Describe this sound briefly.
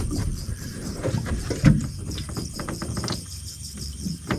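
Spinning reel being cranked and rod and tackle handled in an aluminum boat: scattered light clicks and small knocks.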